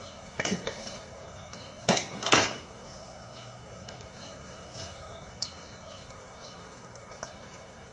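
A few sharp clatters and knocks of kitchenware being handled, the loudest pair about two to two and a half seconds in, with smaller taps later, over a steady background hum.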